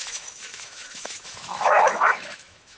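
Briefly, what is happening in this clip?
Hurried footsteps crunching through snow with rustling and knocks.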